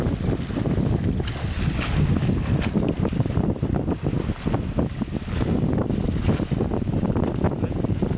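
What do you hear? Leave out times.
Gusty wind buffeting the microphone over the rush of water from a boat under way, with uneven, choppy bursts throughout.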